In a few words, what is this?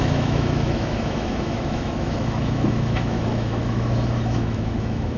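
rooster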